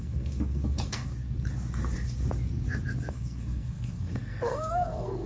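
Domestic cat purring, low and faint, with one short meow that rises and falls about five seconds in.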